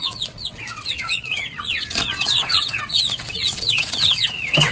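Newly hatched turkey poults peeping in a brooder: many short, high, falling peeps overlapping continuously. There is a click about two seconds in and a louder knock near the end.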